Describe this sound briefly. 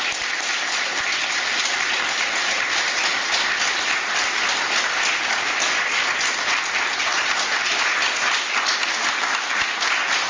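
A church congregation applauding.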